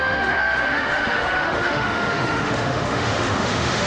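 Boeing 777 twin-jet airliner climbing out after takeoff. Its engines give a steady, loud roar, with a high whine that slowly falls in pitch over the first couple of seconds.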